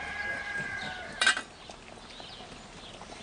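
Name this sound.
rooster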